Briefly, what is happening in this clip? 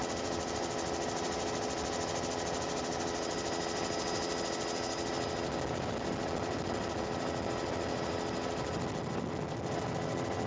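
Helicopter in flight heard from aboard: a loud, steady engine and rotor noise with several constant pitched tones running through it.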